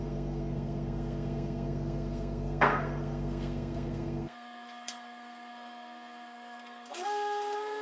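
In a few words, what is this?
hum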